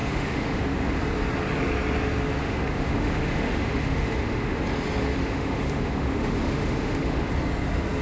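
Steady low background rumble with a faint, even hum running through it. No splash or animal sound stands out.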